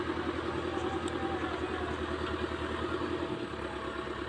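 Backhoe loader's diesel engine running steadily with a fast, even throb.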